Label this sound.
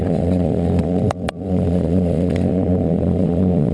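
boat engine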